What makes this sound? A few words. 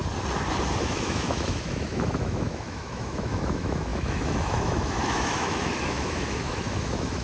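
ocean waves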